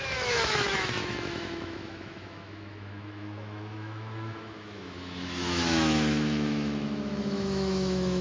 Brands Hatch GP Circuit, West Kingsdown, Longfield, UK - british superbikes 2004 ... supersports ...
british superbikes 2004 ... supersports 600s qualifying two ... one point stereo mic to minidisk ...